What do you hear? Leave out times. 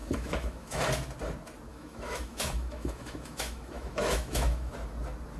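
Rubber bead of a racing tire rubbing and scraping against the rim of an aluminium Keizer sprint wheel as it is forced over the rim by hand. It comes as a series of short, irregular rubs and knocks.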